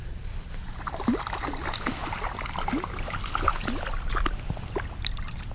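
A hooked stocker trout splashing at the surface as it is reeled in and swung onto the bank: a quick, irregular run of splashes and plops starting about a second in.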